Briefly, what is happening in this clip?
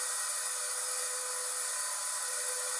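Vacuum cleaner running continuously: a steady motor whine over a loud hiss of rushing air, with no change in speed or pitch.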